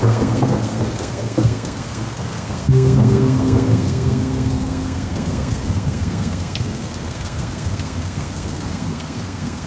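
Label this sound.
rain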